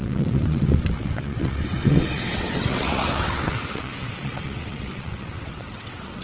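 Thunderstorm wind buffeting the microphone with a heavy low rumble, then a hiss of driving rain that swells about two and a half seconds in and fades toward the end.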